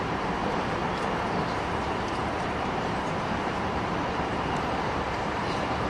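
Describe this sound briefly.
Steady cabin noise of an Airbus A380 on approach, heard at a window seat over the wing: an even rush of engine and airflow noise from its Rolls-Royce Trent 900 engines, with the flaps extended.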